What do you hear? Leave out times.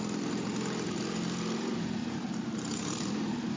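The Desert Camel's Citroën 2CV air-cooled flat-twin engine running loudly on the scrap-built motorbike, its pitch wavering a little.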